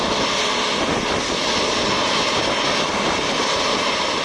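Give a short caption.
Airbus A350's Rolls-Royce Trent XWB turbofans running at taxi power, a steady jet whine and rush that slowly grows louder as the airliner approaches.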